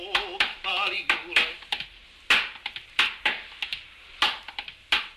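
A man's voice chanting a hula chant with a wavering pitch, over beats on an ipu gourd drum. The chant stops about one and a half seconds in, and the gourd strikes carry on alone at about two or three a second.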